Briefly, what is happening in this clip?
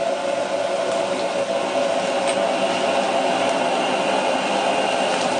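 Snake meat stirred and scooped in a wok of boiling water: a steady rush of water and steam over a hum, with a wire spider strainer and ladle clinking against the wok.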